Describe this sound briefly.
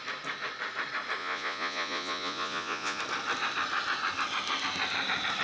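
Sound decoder in a Dapol Mogul model steam locomotive, fitted with a Wheeltappers sound file and two speakers, playing a steady, fast beat of steam exhaust chuffs with hiss as the model runs along the track.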